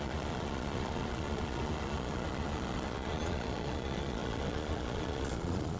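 An engine running steadily with an even low throb. About five and a half seconds in, a stronger engine note with a clearer pitch takes over.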